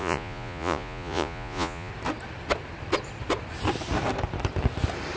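Fingers scratching the woven fabric of a trampoline jumping mat in short, quick strokes, about two a second, with one longer rub about three and a half seconds in.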